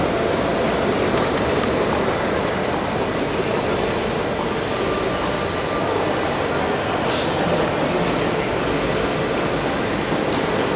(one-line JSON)
{"title": "C. Cerrito, Montevideo, Departamento de Montevideo, Uruguay - Banco de la Republica Oriental del Uruguay - Montevideo", "date": "2001-10-20 10:00:00", "description": "Siège de la \"Banco de la Republica Oriental del Uruguay\" - Montevideo\nambiance intérieure.", "latitude": "-34.91", "longitude": "-56.21", "altitude": "32", "timezone": "America/Montevideo"}